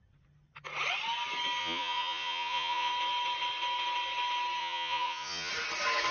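Cordless angle grinder switched on about a second in, spinning up and running free with a steady high whine. Near the end the disc bites into the steel C-purlin and a louder, harsher cutting noise takes over.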